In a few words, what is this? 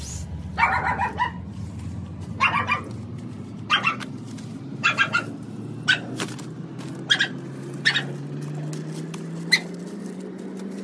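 dog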